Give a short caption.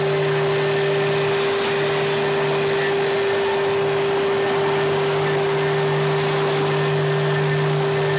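CNC router spindle running at a steady whine while its bit cuts a dished rosette into a wooden board.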